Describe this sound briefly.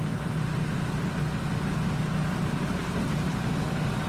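Sakpattana KM-67 rice combine harvester at work, its engine running steadily under load with a thin high whine above it, getting gradually louder.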